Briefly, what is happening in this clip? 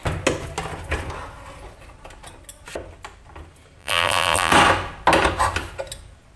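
Hand tools working on an old wooden suitcase's metal fittings and wood.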